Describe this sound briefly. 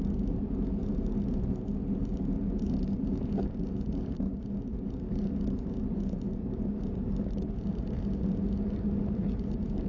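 Steady wind rush and tyre rumble from a racing bicycle rolling on asphalt at speed, picked up by a bike-mounted action camera, with a constant low hum underneath.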